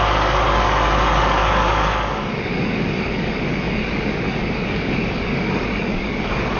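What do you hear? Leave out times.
Doosan portable air compressor running steadily with a deep, even hum.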